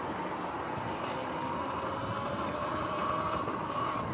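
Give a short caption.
Sur-Ron X electric dirt bike's motor and drivetrain whining while riding.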